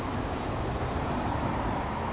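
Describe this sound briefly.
Steady rumble of a mobility scooter running along a snow-covered footpath, with road traffic passing close by.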